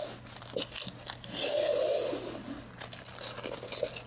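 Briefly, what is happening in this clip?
Pre-mask application tape being peeled back against itself off a vinyl rocker stripe on a car door, in three ripping pulls.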